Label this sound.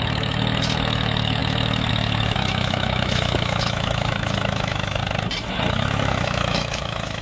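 tractor engine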